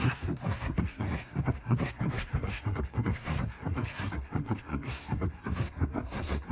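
Quick, noisy huffing breaths, about three a second, without a break.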